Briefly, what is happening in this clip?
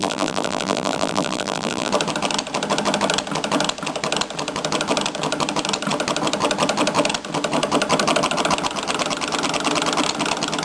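Atkinson Differential four-stroke model engine, air-cooled and spark-ignited, running steadily with a rapid, even chatter of firing beats, one power stroke every crankshaft revolution.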